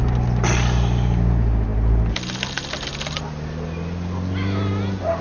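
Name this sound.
van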